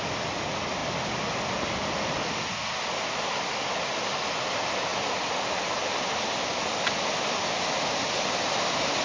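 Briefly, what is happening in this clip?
Creek cascading over a waterfall and rapids.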